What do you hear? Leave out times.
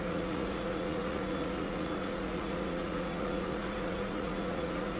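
Bush WMNSN612W washing machine with its drum spinning at a steady speed: an even motor whine over a low hum, with no pauses or changes of direction.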